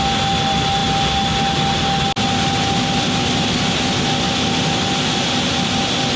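Steady machine hum and air rush inside the cargo hold of a parked Airbus A400M, carrying two high, even whines, from the aircraft's onboard systems running. It breaks off for an instant a little under two and a half seconds in.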